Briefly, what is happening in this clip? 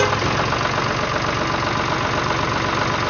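Small tractor engine running steadily.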